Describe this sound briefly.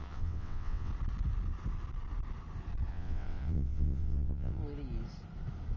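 Land Rover Discovery driving out of a ditch and up a grassy slope.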